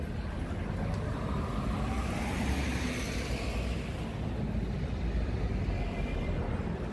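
City street traffic: a motor vehicle drives past, swelling loudest about two and a half seconds in over a steady low rumble of traffic.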